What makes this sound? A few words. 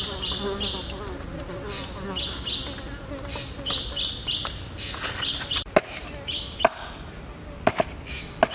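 insects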